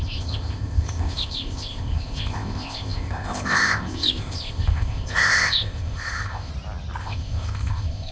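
Small birds chirping in quick high notes, with two loud harsh crow caws about three and a half and five seconds in. A steady low rumble runs underneath.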